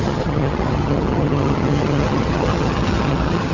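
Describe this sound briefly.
Wind rumbling on the microphone.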